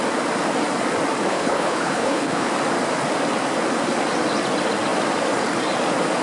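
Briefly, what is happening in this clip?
Shallow mountain stream rushing steadily over stones, with white water breaking over a rock.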